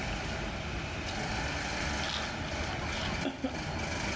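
Steady low background rumble with a short sharp click about three and a half seconds in.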